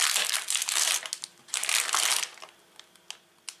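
Crinkling of a plastic packet of puff pastry dough being handled and turned over by hand. There are bursts of crackling for the first second or so and again around the two-second mark, then a few small crackles as it settles.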